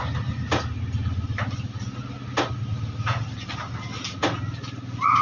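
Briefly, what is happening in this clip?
Eating sounds: scattered sharp clicks and smacks of people eating with their hands and chewing, over a steady low hum.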